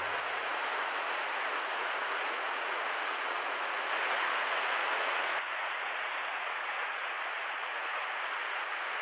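Steady rush of a mountain stream and small waterfall: an even hiss of running and falling water. It swells slightly partway through and settles again.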